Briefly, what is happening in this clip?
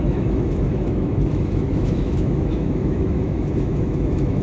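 Steady cabin noise of an airliner in flight, engine and airflow noise heard from inside the passenger cabin, deep and even with no changes.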